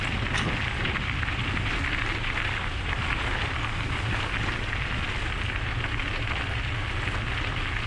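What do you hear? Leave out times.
Steady wind rumble buffeting a GoPro camera's microphone while riding a bicycle, with an even rushing noise from the ride over it.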